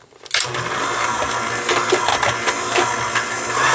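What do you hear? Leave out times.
Electric hand mixer running, its twin wire beaters whirring through cream cheese batter in a glass bowl as an egg is beaten in, with scattered sharp clicks.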